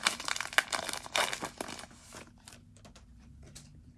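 Foil wrapper of a trading-card pack crinkling and tearing as it is ripped open by hand: dense crackling for about two seconds, then a few scattered crackles as the cards are drawn out.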